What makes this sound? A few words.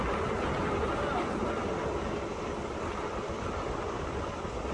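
boat engine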